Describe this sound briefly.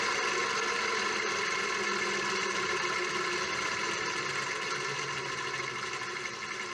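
Home-built inertia dynamometer running: a 1.5 hp electric motor driving two steel brake rotors through a 3-to-1 roller-chain drive, a loud steady whir of motor and chain.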